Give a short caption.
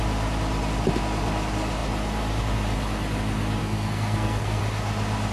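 Engine of an aerial work platform running steadily with a low hum.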